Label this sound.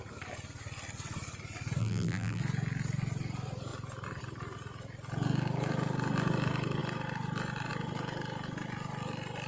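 engine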